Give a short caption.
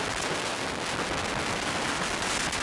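Wind buffeting the microphone of an inflatable boat running at speed, over the rush of water and spray along the hull.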